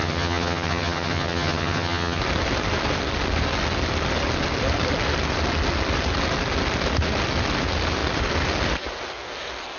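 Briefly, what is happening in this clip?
Heavy thunderstorm downpour, rain falling steadily and hard.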